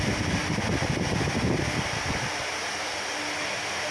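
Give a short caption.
Steady rushing noise of a running fan.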